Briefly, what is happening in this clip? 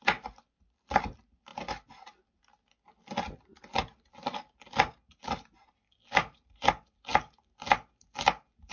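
Chef's knife chopping green chili peppers on a wooden cutting board.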